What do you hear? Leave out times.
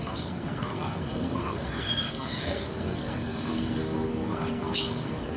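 Wild forest birds calling: many short, high chirps and quick sweeping notes, overlapping and scattered.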